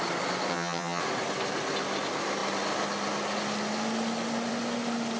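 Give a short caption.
Diesel engine of a 2005 Mack CXN613 day cab tractor running.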